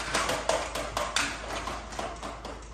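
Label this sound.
tapping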